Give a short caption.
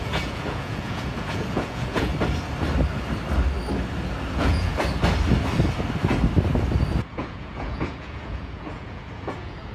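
Passenger train running along the track, heard from an open window of a carriage: steady rumble with wheels clacking over rail joints.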